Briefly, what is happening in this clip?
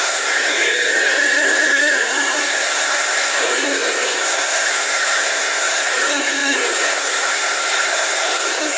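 Homemade drill press running at speed with a steady high whine as the bit bores into laminated plywood. Its pitch dips briefly each time the bit is fed into the wood.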